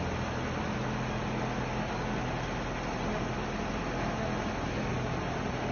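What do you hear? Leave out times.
Tracked combine harvester's diesel engine running steadily as the machine crawls on its rubber tracks.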